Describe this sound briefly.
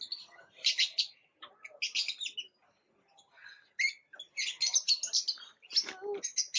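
A flock of lovebirds chattering in quick, high-pitched chirps that come in bursts with short pauses between them.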